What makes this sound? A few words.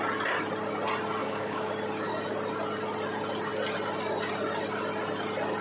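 drilling rig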